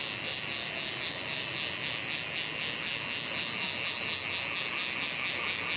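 Fly reel's click-and-pawl ratchet clicking steadily as line is wound onto the reel.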